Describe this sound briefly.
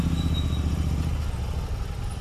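Royal Enfield Continental GT 650's parallel-twin engine running with a deep, steady exhaust rumble as the motorcycle creeps through traffic.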